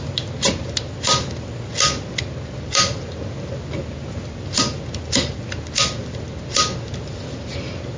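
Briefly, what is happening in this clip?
Spark wheel of a burnt-out Bic lighter with its metal hood removed, thumbed again and again against the flint to throw sparks into cotton-ball tinder.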